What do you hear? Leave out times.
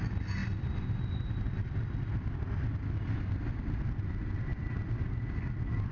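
Double-stack container train's well cars rolling past: a loud, steady rumble of steel wheels on rail.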